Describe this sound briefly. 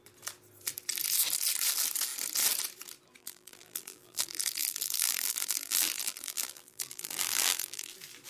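Foil trading-card pack wrappers being torn open and crumpled by hand, crinkling in irregular bursts with short pauses between them.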